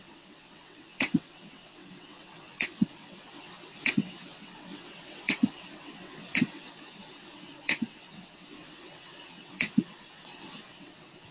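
Computer mouse button clicking seven times, about once every one to two seconds. Each click is a quick press-and-release pair.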